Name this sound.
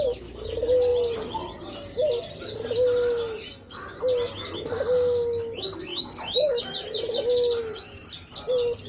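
dove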